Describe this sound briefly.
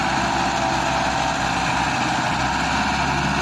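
Diesel engine of a Massey Ferguson 385 tractor running steadily under load as it pulls a heavily loaded sugarcane trolley.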